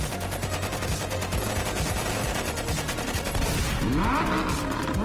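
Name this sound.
gunfire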